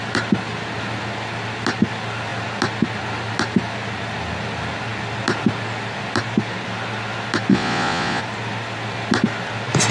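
Computer pointer-button clicks: about eight double clicks, each a press and release a fraction of a second apart, spaced one to two seconds apart, over a faint steady hum. A short rustling noise near the end.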